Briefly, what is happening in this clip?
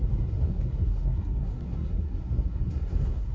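Car driving along a road, heard from inside the cabin: a steady low rumble of engine and road noise, with a couple of light clicks.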